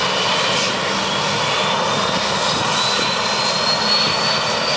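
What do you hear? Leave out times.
Super Puma helicopter starting up: a turbine whine climbs slowly and steadily in pitch over a steady rushing engine noise as the main rotor begins to turn.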